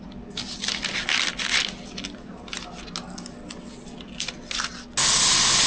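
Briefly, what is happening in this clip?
Gravity-feed airbrush spraying paint. It gives a few brief hisses.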